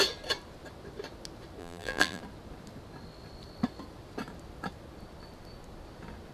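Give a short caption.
A metal camp pot clinking and knocking as it is handled.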